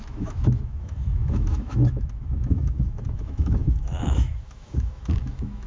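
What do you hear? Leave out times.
Snowmobiles running across snow, heard under heavy, uneven wind buffeting on the microphone.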